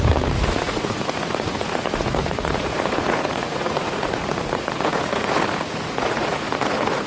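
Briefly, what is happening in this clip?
Typhoon rain falling steadily, a dense hiss full of close drops ticking.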